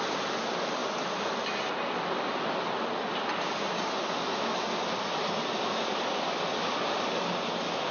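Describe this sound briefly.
Open-flame gas burners under the rocking mold of a rock-and-roll rotational moulding machine, burning with a steady, even rushing noise.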